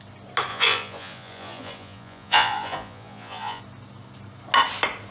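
A metal serving spoon and fork clinking and scraping against a baking dish and a china plate as dauphinoise potatoes are served, in a handful of sharp clinks, some in quick pairs, a second or two apart.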